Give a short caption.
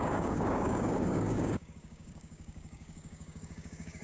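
Wind buffeting the microphone while riding, over a running engine.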